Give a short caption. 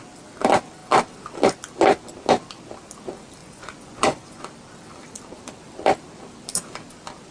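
Close-miked crunching and chewing of brittle baked-clay pot pieces coated in white chalk (khadi) paste.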